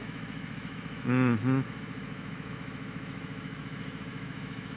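An engine idling steadily, cut across about a second in by a short, loud two-part shout.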